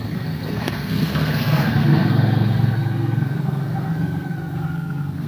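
Low engine rumble, a steady hum that swells to its loudest about two seconds in and then eases off, as of a motor vehicle passing.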